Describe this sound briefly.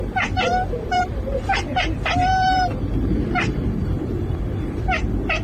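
Domestic cat chattering.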